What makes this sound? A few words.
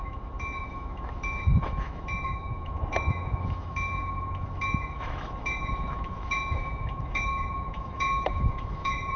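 train bell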